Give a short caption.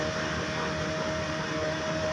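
22 hp black desi single-cylinder diesel engine running steadily with its big flywheels spinning: a continuous mechanical clatter with a steady whine over it.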